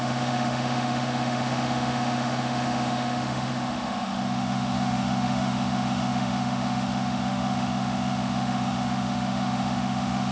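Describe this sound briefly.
Kubota V2203 four-cylinder diesel engine running at a steady idle on a test stand.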